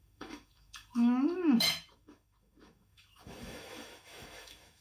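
A short closed-mouth hum of enjoyment about a second in, its pitch rising then falling and ending in a lip smack. Then soft, uneven crunching as crisp raw salad vegetables are chewed.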